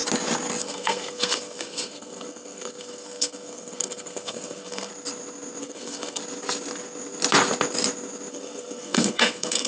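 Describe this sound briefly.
Scattered clicks, taps and light scrapes of hard plastic as the flip-out LCD screen of a Canon EOS 650D is handled and fitted against the camera body and its hinge.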